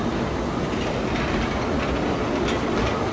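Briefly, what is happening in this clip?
Narrow-gauge forest railway train running, its wheels clicking sharply and irregularly over the track.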